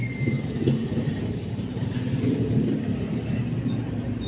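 Low, steady rumble of a motor vehicle's engine running, with a high tone that slides down and fades in the first half second.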